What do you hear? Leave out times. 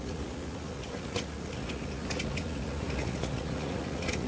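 Model railway freight train rolling past: a steady low rumble of small wheels on track, growing slightly louder, with scattered sharp clicks and ticks.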